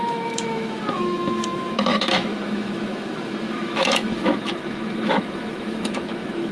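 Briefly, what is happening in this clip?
Scissors handled on a wooden table.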